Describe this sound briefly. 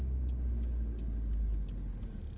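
1993 Toyota Hilux engine heard from inside the cab while driving. The engine note climbs and drops again several times as it goes through the gears.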